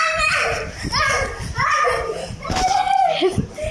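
Children shrieking and shouting excitedly at play, a string of short high cries that each fall in pitch, with a few low thuds of movement near the end.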